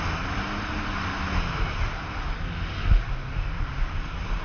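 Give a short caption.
Personal watercraft engine running, its pitch rising and falling with the throttle, under a steady rush of spray and wind noise on the helmet camera.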